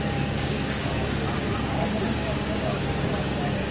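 Steady outdoor background noise with a low hum and faint, indistinct voices.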